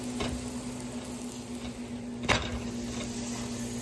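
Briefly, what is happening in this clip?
Lachha paratha frying in oil on a flat griddle (tawa): a steady sizzle with a low hum underneath and a few sharp clicks.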